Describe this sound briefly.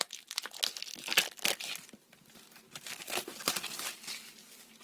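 Clear plastic shrink wrap being torn and crinkled off a Pokémon card tin.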